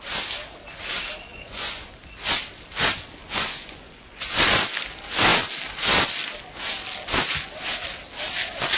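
A long-handled broom sweeping a bare-earth yard: a steady series of scratchy swishes, about two strokes a second.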